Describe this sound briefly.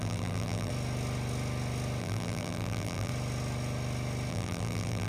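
Motor of a mobile calf milk-feeding trailer running steadily as milk is pumped through the hose into the trough, a low even hum.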